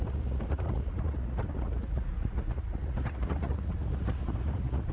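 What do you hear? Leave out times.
Wind blasting the microphone on a Honda Gold Wing touring motorcycle cruising at highway speed: a loud, steady, buffeting rumble with road and engine noise underneath.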